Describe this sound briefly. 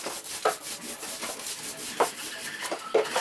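Plasterer's steel trowel scraping and squeaking across a freshly plastered wall in irregular strokes as the surface is flattened and polished.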